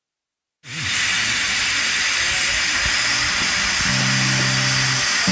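Steam engine venting steam: a steady hiss that starts abruptly about a second in. A low steady hum joins briefly near the end.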